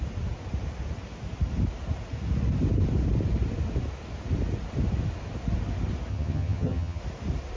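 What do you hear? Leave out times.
Wind gusting through the treetops and buffeting the microphone.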